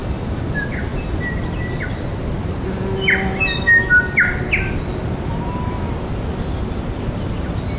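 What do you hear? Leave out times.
Songbirds singing: short phrases of chirps, whistles and clicking notes come in four main bursts, with odd single notes between them, over a steady background hiss.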